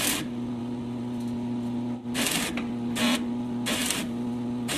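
Arc welding tack welds on steel square tubing: about five short crackling bursts of the arc, each well under a second, over the steady hum of the welding machine.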